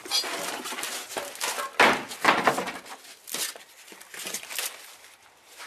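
Plastic sacking and cardboard packaging crinkling and rustling in irregular bursts as a wrapped engine is lifted out of its shipping box; the loudest crackle comes a bit under two seconds in.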